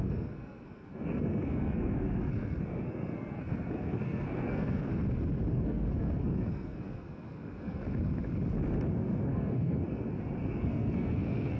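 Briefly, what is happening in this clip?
Steady rush of wind over the microphone of a moving vehicle, with its running noise beneath.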